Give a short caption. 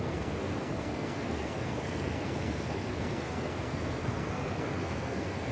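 Floodwater rushing down a street as a fast torrent, mixed with heavy rain: a loud, steady, unbroken roar of water.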